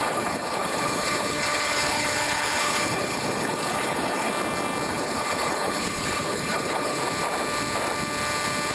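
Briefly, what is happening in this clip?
Electric motor and propeller of a Skywalker 1900 FPV plane whining steadily in flight over a heavy rush of wind, heard from the plane's onboard camera.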